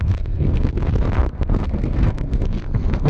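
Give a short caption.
Wind buffeting the action camera's microphone: a loud, continuous low rumble broken by sudden thumping gusts, with people's voices talking underneath.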